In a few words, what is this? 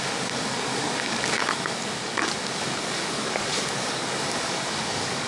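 ladle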